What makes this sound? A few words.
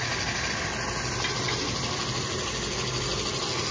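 air compressor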